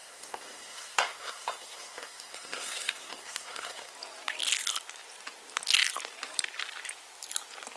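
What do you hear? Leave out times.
Close-miked eating sounds: a person biting into and chewing a soft iced spiced orange sponge cake.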